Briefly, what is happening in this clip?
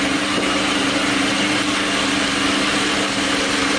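Electric motor of a belt-driven wood lathe running with a steady hum.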